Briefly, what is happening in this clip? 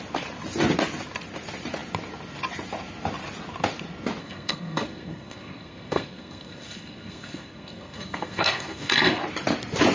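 Small scattered clicks and scrapes of a screwdriver driving screws through a drive bracket into a 3.5-inch hard drive.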